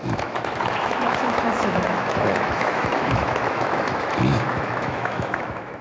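Audience applauding, a steady patter of many hands that builds just after the start and dies away near the end.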